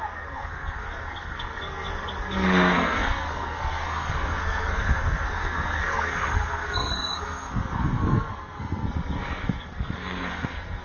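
Radio-controlled model airplane in flight, its motor's whine sliding up and down in pitch as the plane manoeuvres overhead. There is a brief thump about two and a half seconds in, and wind buffets the microphone in the second half.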